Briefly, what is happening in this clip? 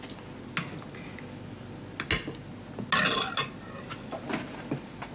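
Knife and fork clinking and scraping on a dinner plate.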